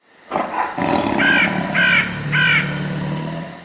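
Three harsh cawing calls about half a second apart over a low rumbling roar that fades out near the end.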